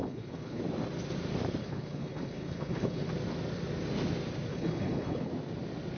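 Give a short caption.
Small motorbike engine running steadily at riding speed, heard from the rider's seat with wind and tyre noise and other motorbikes in traffic around.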